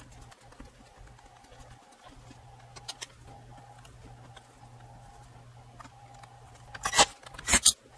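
Handling of a Sonos Playbar's end-cap parts during reassembly: a few small clicks over a faint steady hum, then four loud, short scraping rubs in quick succession in the last two seconds as the trim and grille frame are fitted.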